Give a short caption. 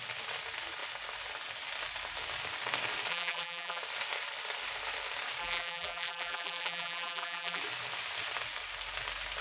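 Chopped vegetables (broccoli, carrots, green beans) and onion sizzling steadily in hot oil in a metal karai.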